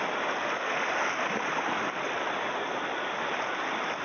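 Shallow river rapids rushing around a bamboo raft: a steady, loud rush of water.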